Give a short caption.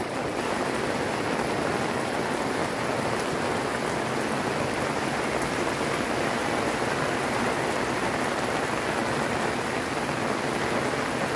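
Heavy rain falling steadily, a continuous even hiss.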